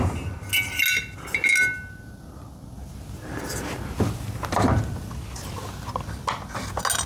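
Metal clinks and clicks as a chainsaw muffler and its bolts are handled on a steel workbench. A few short ringing clinks come about a second in, scattered single knocks follow, and a quick run of clicks comes near the end.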